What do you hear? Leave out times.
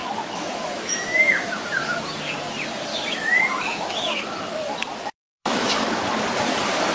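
Birds chirping over a steady rush of running water.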